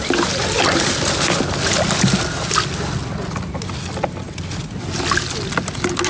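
Water sloshing and trickling with irregular splashes and knocks as a fish trap holding fish is lifted and handled in shallow water. The loudest knock comes right at the start.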